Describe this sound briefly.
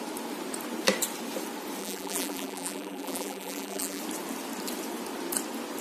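Fingers squishing and mixing rice with chicken curry on a ceramic plate.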